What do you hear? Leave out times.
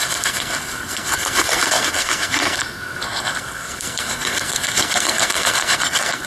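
A dull knife sawing through polyethylene foam packaging in repeated short rasping strokes.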